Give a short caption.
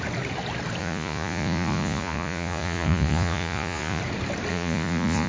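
Shallow creek flowing over rocks and a small riffle: a steady, even rush of rippling water.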